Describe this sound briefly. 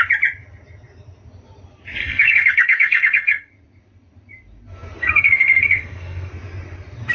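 Yellow-vented bulbul calling.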